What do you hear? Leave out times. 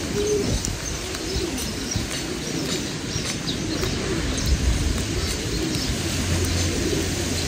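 A dove cooing over and over in a repeated low phrase, with small birds chirping faintly.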